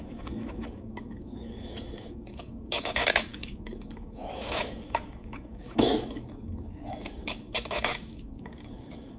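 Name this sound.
knife on ice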